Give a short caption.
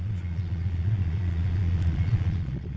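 Freight train's diesel locomotives approaching slowly, their engines a steady low drone that grows louder as they near.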